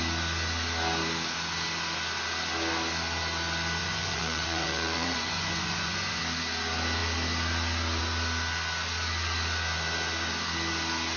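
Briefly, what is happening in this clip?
Electric orbital sander running steadily while damp-sanding clear coat to flatten orange peel.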